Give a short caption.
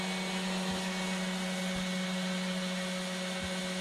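Steady low electrical hum with a faint hiss.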